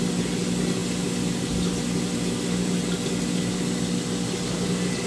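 Steady hum of aquarium pumps with water circulating: a low, even drone under a constant watery hiss.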